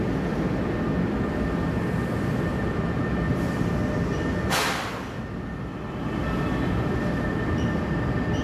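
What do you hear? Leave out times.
NJ Transit Comet IV coaches rolling slowly past in an underground station, a steady heavy rumble with a faint, steady, high-pitched squeal of wheels on rail.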